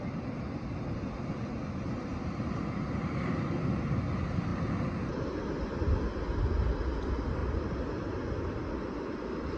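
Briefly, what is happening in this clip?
Ocean surf breaking on a beach, heard as a steady rush of noise.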